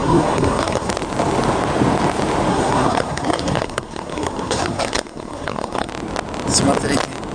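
Car cabin noise in city traffic, a steady rumbling hum, with a run of sharp clicks and knocks through the second half.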